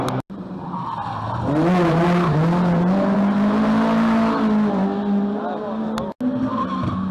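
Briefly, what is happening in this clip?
Rally car engines revving hard, the pitch climbing and falling back with gear changes and lifts for the corner.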